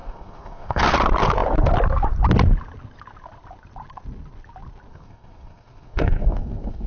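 Sea water sloshing and splashing against a camera held at the surface, with a loud splashing wash from about half a second in lasting nearly two seconds and another short splash near the end.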